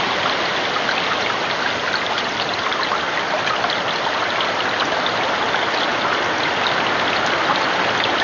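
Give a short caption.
Small creek running steadily, an even wash of flowing, trickling water.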